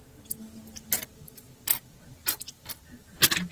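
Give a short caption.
Light clicks and taps of plastic 3D puzzle-ball pieces being picked through, handled and set down on a wooden table.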